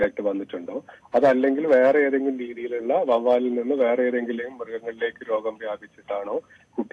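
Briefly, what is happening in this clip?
A man speaking Malayalam over a telephone line, the voice thin and narrow, with nothing in the higher range. He talks with short pauses.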